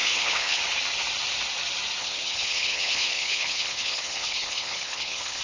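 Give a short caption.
Fish sizzling as it deep-fries in hot oil in a wok.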